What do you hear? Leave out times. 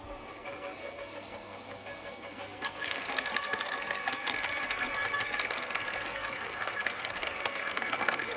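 Topshak WS1 electric garden shredder switched on and running with a steady motor hum.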